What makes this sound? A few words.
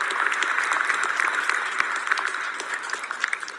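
applause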